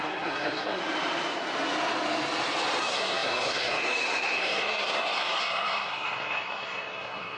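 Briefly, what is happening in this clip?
Jet airliner passing low on its landing approach.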